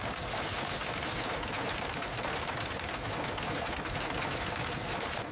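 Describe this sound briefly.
Wire-drawing machinery running in a mill, a steady dense clatter of rapid clicks and rattles over a mechanical rumble.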